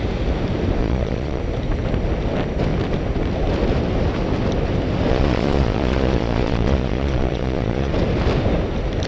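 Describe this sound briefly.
Wind rushing over the microphone of a bike-mounted camera while riding, a steady low rumble.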